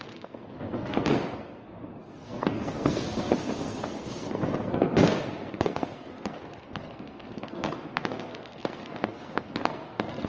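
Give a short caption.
New Year's Eve fireworks going off all over a city: rocket bursts and firecracker bangs follow one another almost without pause, over a running crackle.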